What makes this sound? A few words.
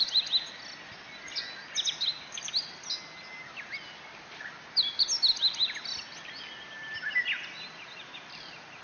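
songbird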